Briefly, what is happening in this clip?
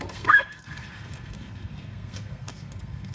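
A small dog barking in short, sharp, high-pitched yips.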